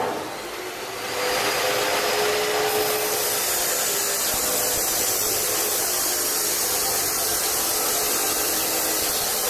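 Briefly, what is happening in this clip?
Abrasive chop saw cutting metal.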